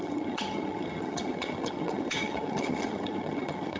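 Sharp plastic clicks and lighter taps from handling a paint tube and its flip-top cap. The two loudest clicks come about half a second in and just past two seconds.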